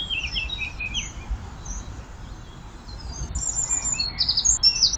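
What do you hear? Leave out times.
Several songbirds singing and chirping, with repeated runs of quick high notes in two main stretches, over a steady low outdoor rumble.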